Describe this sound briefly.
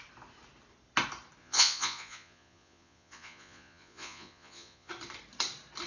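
Irregular sharp clicks and snaps of a small metal tool prying and picking at a Kindle e-reader's circuit board, working at the metal shield and heat-sink cover over its chips.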